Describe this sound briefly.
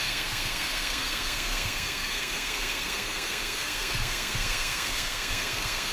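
Cave river water rushing steadily, with irregular low thumps.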